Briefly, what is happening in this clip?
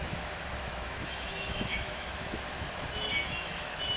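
Steady background rumble and hiss.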